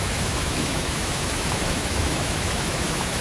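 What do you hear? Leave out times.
Heavy rain falling steadily, with low rumbles of thunder rolling through it.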